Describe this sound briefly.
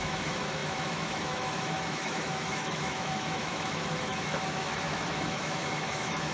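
HP L280 wide-format latex printer running mid-print: a steady whir of fans and drive with a few constant hums.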